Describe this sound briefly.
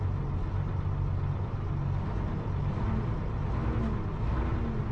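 A 1959 Bedford SB1 bus's diesel engine running under way, heard from inside the saloon, with rattles and clicks from the bodywork.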